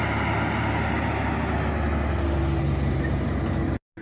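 Big tractor's diesel engine running steadily under load as it pulls a vertical tillage tool through dry soil, with a higher steady note joining about two and a half seconds in.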